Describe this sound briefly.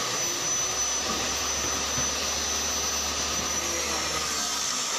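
Table saw running and ripping wood into thin strips.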